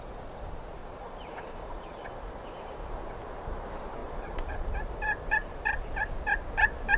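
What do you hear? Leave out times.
A wild Merriam's turkey gobbler gobbles, answered by a series of hen yelps from a hunter's turkey call.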